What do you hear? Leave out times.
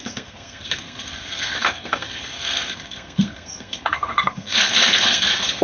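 Dry palm leaves and twigs rustling, snapping and crackling as they are handled and pushed into a clay stove's firebox to light it.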